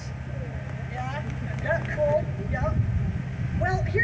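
A woman's voice talking over a PA system, in short phrases, with no guitar playing. A steady low hum sits underneath.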